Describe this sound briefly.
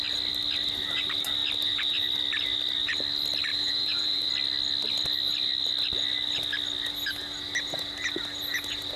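Night insect chorus: crickets trilling steadily in one high band, with scattered faint ticks.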